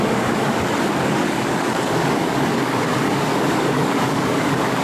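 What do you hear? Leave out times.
Steady rushing of water from a small waterfall spilling down a rocky stream bed.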